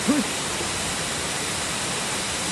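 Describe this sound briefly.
Steady, even rushing hiss of outdoor background noise.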